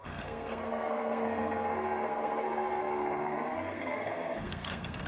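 Electric stair-climbing hand truck's drive motor running with a steady whine. Near the end the sound changes and a few knocks come in.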